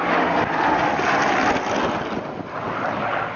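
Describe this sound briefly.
Hawker Sea Hurricane's Rolls-Royce Merlin V12 engine as the fighter flies past.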